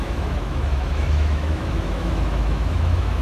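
Outdoor street noise: a steady low rumble of road traffic, with faint voices of people nearby.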